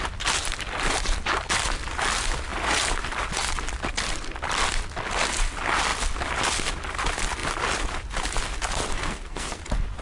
walk, Šturmovci, Slovenia - textures
walk through stiff and soft grasses